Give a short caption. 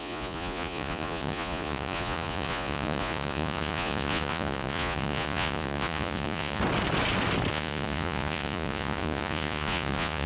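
Wind rushing over a bike-mounted camera's microphone, with tyre and road noise from a racing bicycle at speed.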